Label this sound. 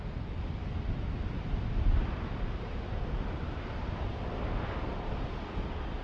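jet engine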